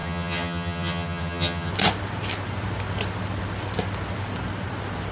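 Scattered clicks and snaps from a tightly packed bale of second-hand clothes being cut open, with one sharp snap about two seconds in, over a low steady hum.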